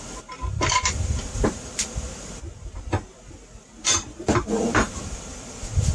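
Metal parts clinking and knocking together as a metal suspension support bracket is handled and set onto a Onewheel GT's rails: a scatter of sharp clicks, the loudest few coming about four to five seconds in.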